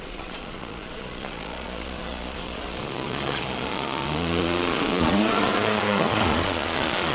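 2017 Jeep Cherokee Trailhawk's engine revving as the SUV drives over a dirt trail, growing louder as it nears. The revs climb from about halfway through, then ease off.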